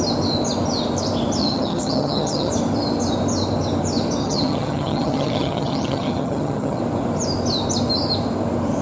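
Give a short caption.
Japanese white-eye singing.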